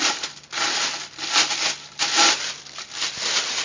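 Clear plastic wrapping crinkling as it is pulled off a vacuum cleaner handle, in several separate rustles.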